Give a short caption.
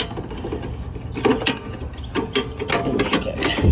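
Irregular metallic clicks and clanks from hands working at the deck engagement linkage of a Troy-Bilt riding mower.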